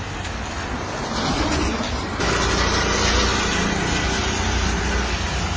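Motor vehicle traffic on a wet street: engine rumble with tyre hiss, louder from about two and a half seconds in.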